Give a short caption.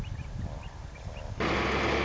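Eurasian collared dove (ring dove) cooing.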